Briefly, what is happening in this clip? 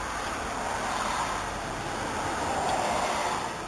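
Road traffic going past.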